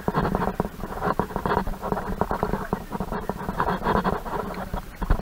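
Rustling and scratching close to the microphone, with many small irregular clicks, from hands handling the camera and a plastic bag.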